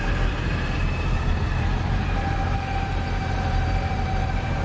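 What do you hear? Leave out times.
A tow truck's winch whining steadily under load over an engine's low drone.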